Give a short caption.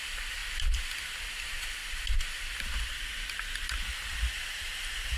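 Ice axes being swung into frozen waterfall ice.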